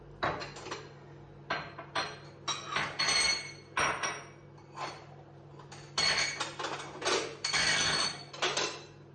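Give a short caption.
Dishes and cutlery clattering and clinking in irregular short bursts as they are handled at a kitchen counter, over a steady low hum.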